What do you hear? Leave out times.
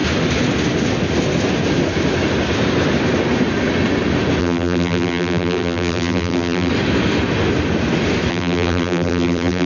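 Freight train cars rolling past: a steady rumble of steel wheels on rail with a running clickety-clack as the trucks cross rail joints.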